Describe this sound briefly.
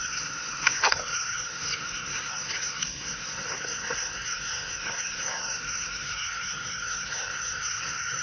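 Night chorus of insects and frogs.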